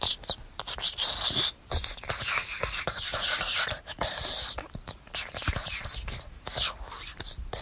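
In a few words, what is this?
whisper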